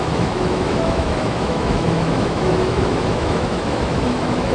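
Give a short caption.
Steady rushing of a small waterfall plunging into a rock pool.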